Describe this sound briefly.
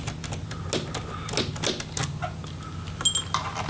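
Small screws being taken out of a laptop's plastic bottom case with a Phillips screwdriver: a run of light clicks and ticks.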